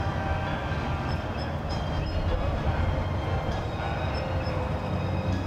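A steady low rumble with faint constant tones above it, unchanging throughout.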